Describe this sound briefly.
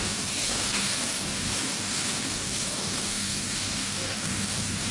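Vegetables and meat sizzling in a hot wok over an open flame, with a metal ladle stirring and clinking against the wok, over a steady low hum.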